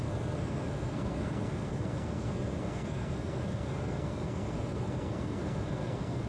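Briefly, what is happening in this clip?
Steady in-cabin noise of an Embraer 175 airliner in flight: the low rush of airflow and its turbofan engines.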